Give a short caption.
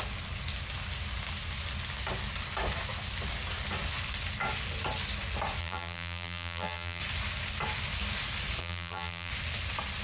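Cubed squash sizzling in a wok with sautéed onion, stirred with a wooden spatula that knocks against the pan now and then over a steady frying hiss.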